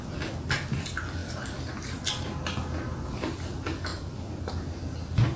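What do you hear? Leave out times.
A person chewing stir-fried fern greens eaten by hand, with soft wet mouth sounds and a few small clicks.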